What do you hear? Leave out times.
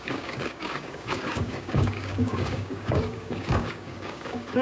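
Several people crunching and chewing pieces of a Paqui One Chip Challenge tortilla chip.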